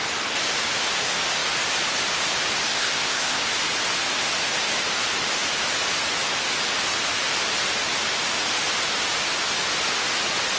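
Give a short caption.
Steady, loud hiss of static over the whole stretch, even and unchanging, with no other sound heard through it.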